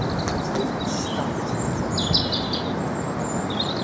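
Small birds chirping in a few short phrases over a steady background rush.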